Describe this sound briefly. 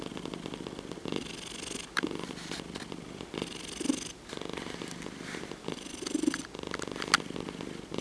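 Domestic cat purring steadily close up.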